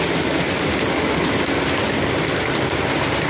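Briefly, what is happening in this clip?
Lionel O-gauge toy trains running on tubular three-rail track.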